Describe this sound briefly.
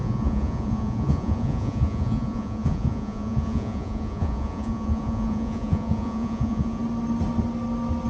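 Nagasaki streetcar running on street track, heard from inside the driver's cab.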